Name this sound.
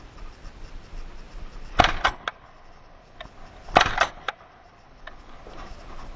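shotgun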